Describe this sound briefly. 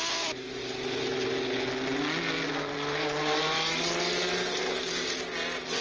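Open-wheel single-seater race car engines running at high revs, the note climbing and falling as the cars pass and shift gear.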